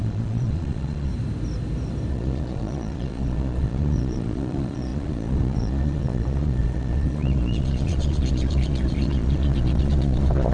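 Ram 1500's 5.7-litre Hemi V8 running through an MBRP catback exhaust, a low steady drone that grows louder toward the end as the truck nears. Birds chirp in the background, with a fast trill about two-thirds of the way through.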